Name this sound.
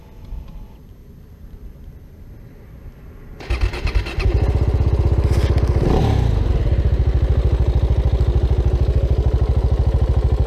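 motorcycle engine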